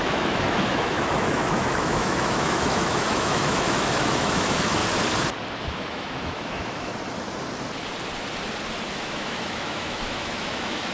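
Waterfall, a steady rush of falling water; a little over halfway through it drops suddenly to a softer, duller rush.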